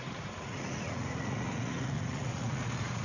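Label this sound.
engine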